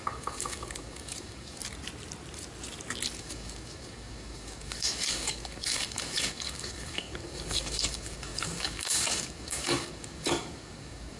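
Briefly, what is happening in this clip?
Slime being squeezed and tipped out of thin plastic cups and tubs into a glass dish: sticky crackling, popping and plastic crinkling in several short clusters of sharp clicks, with quiet gaps between.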